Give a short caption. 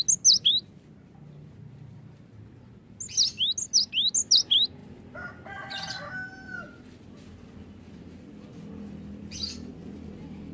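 Cinereous tit (gelatik batu) singing.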